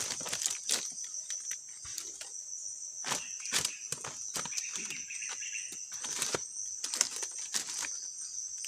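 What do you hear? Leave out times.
Split firewood pieces knocking and clattering against each other as they are packed by hand into a woven plastic sack, with the sack crinkling; irregular light knocks, faint overall.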